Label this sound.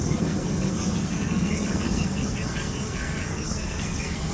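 goose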